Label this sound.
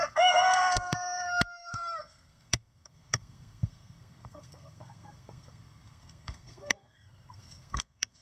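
rooster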